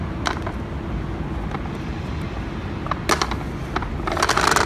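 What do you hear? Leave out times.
Folding aluminium camping table being assembled: a few sharp clicks.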